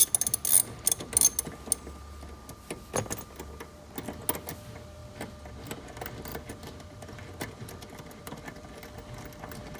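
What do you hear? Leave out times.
Ratchet wrench with an 18 mm socket clicking as a Jeep JK front seat bolt is loosened and backed out.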